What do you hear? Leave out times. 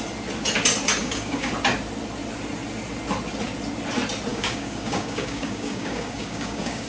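Steady low hum under scattered light clicks and knocks of pots, lids and utensils.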